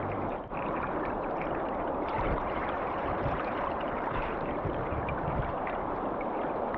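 Steady rush of the Torsha river's fast, muddy water running against the bank, an even noise without rhythm that grows louder near the end.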